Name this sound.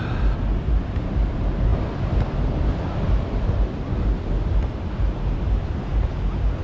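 airplane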